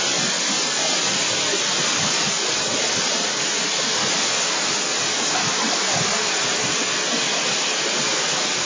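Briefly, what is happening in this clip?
Steady rushing hiss of power tools and dust extraction running without a break in a workshop demonstration.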